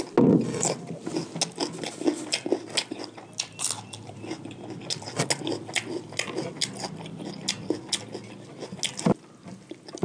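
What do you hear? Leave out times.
Close-up mouth sounds of a person chewing fried buffalo tongue and rice: steady wet chewing and crunching with many small clicks.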